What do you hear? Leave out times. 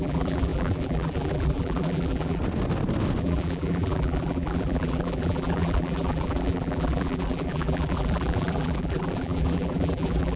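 Kawasaki VN1600 Mean Streak V-twin motorcycle running steadily at cruising speed, under a constant rush of wind buffeting the microphone.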